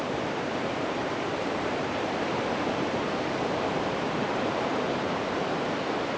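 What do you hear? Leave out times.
Atlantic Ocean surf breaking and washing up the beach, a steady rush of wave noise that swells gently now and then.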